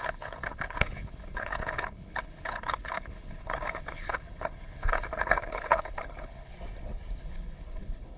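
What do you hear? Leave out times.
Muffled underwater sound of a swimming pool picked up by a submerged camera: water gurgling and bubbling in uneven bursts.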